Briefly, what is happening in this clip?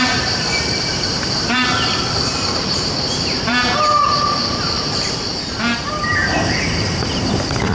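Forest ambience: a steady, high-pitched insect drone throughout.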